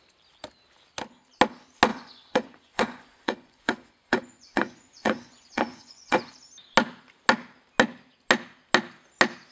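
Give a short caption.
Two-stroke chainsaw cutting into a spruce log at full throttle.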